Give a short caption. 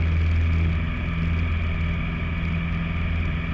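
Light bush plane's piston engine and propeller running at steady takeoff power, heard from inside the cockpit as a loud drone of several steady tones.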